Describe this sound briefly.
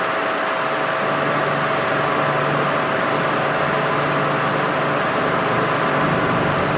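A 50 cm wall fan running at top speed: a steady rush of air with a faint steady tone riding on it.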